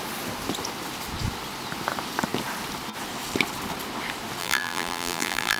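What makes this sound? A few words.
outdoor ambience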